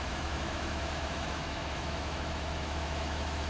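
Heavy diesel truck engines of a concrete pump truck and a cement mixer truck running together in a steady low drone.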